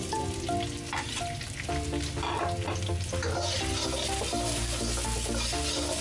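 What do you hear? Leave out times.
Sliced onion and garlic sizzling in hot oil in a wok.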